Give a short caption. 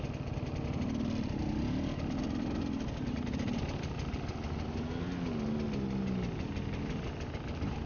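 Enduro dirt bike engine running at low revs with a few short throttle blips.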